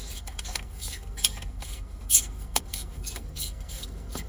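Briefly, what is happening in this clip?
Irregular small clicks and scratches of fingers working at the plastic cupholder and console trim of a car, over a steady low rumble.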